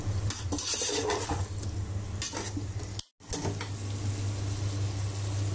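A perforated metal ladle stirs and scrapes chicken and potato pieces in masala around a metal pot, with clinks against the pot, over the sizzle of the curry frying. A steady low hum runs underneath. The sound cuts out for a moment a little past halfway, then goes on as a steadier sizzle.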